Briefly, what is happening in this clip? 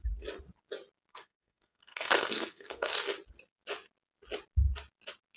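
Close-up mouth sounds of pani puri being eaten: crisp hollow puri shells crunching and being chewed.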